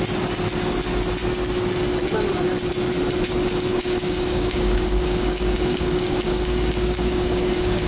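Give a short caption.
CO2/MIG wire-feed welding arc sizzling and crackling steadily, over a steady hum.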